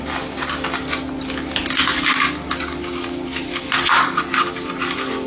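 Light plastic clicks and taps from handling a DJI Mini 4 Pro drone as its folding arms and propellers are swung open, in two short clusters about two seconds and four seconds in.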